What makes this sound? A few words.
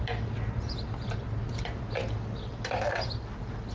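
blender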